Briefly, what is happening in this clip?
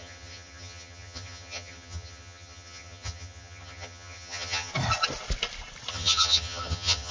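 A hand-pulled cylindrical roller worked back and forth over a layer of dry straw, squeaking and creaking in quick runs of clicks over the crunch of the straw. It goes in three spells with short pauses between.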